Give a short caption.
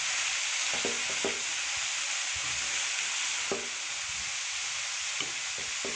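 Mung bean sprouts and sweet potato sizzling steadily in a hot pan while being stir-fried with a spatula, which scrapes and knocks against the pan now and then.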